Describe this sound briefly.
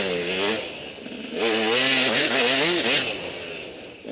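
KTM 200 EXC two-stroke enduro motorcycle running at low revs.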